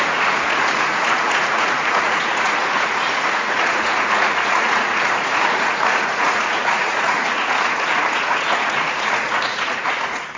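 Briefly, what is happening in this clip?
A large audience applauding steadily.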